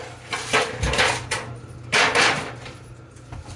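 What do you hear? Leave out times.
A metal baking sheet being fetched from a kitchen cupboard.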